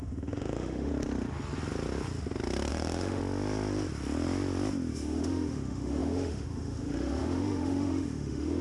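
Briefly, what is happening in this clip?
Yamaha Raptor quad's single-cylinder engine running under throttle on a rough trail.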